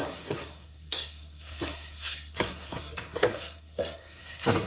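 Scattered light knocks and clicks of household items being handled, a louder knock near the end, over a steady low hum.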